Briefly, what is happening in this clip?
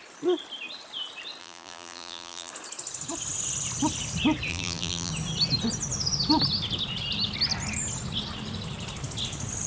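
Many small birds chirping and trilling, with quick, varied calls that overlap.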